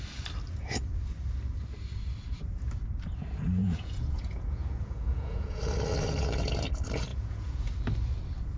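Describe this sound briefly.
Someone eating from a plastic food container with a spoon: scattered scrapes and clicks of the spoon against the plastic, over a low steady hum.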